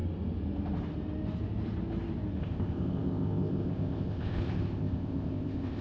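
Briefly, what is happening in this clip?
Wright StreetLite single-deck bus heard from inside the passenger saloon while driving: a steady engine and road rumble with a drivetrain whine that rises and falls several times as the bus speeds up and slows.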